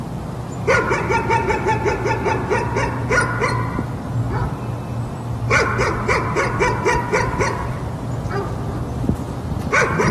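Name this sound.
dog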